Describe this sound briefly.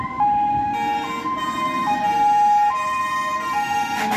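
Fire engine on an emergency run sounding its warning devices.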